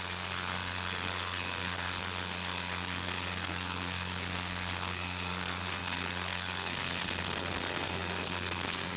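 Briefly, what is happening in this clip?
Steady mechanical drone of a 450-size electric RC helicopter in flight, its brushless motor and rotor picked up on board and sent over the analog 5.8 GHz video link, under a constant hiss with several steady whining tones.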